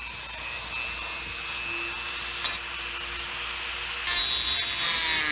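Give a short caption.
A Dremel rotary tool spins up with a rising whine.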